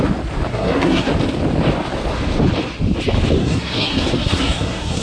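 Wind buffeting the microphone of a pole-held camera in uneven gusts, over the hiss and scrape of a snowboard sliding across snow.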